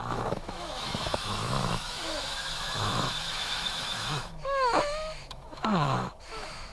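A sleeping toddler snoring, over a steady rushing noise, with a brief voice-like call about four and a half seconds in.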